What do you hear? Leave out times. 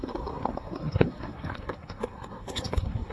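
Screws being driven by hand with a screwdriver into a plastic caravan roof vent cover: a run of irregular clicks and small knocks of the tool and the plastic shell.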